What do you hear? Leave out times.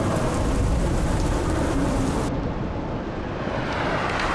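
Heavy rain with rolling thunder, the storm soundscape of a film.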